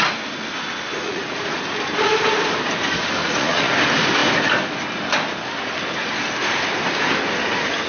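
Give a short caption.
A freight train passing at close range.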